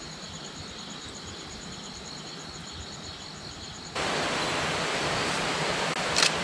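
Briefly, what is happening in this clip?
Night insects calling in a rapid, regular high-pitched pulsing over faint hiss.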